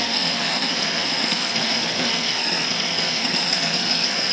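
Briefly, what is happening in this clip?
Horizontal band sawmill running and sawing through a large log: a steady, high-pitched whine over a broad rushing noise.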